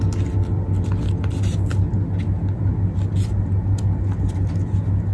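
Origami paper being handled and folded: soft, scattered crinkles and taps of paper over a steady low hum.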